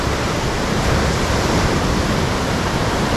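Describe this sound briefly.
Ocean surf on a black-sand beach: waves breaking and foam washing up the shore and draining back, a steady rush that swells louder as each wave comes in and eases between them.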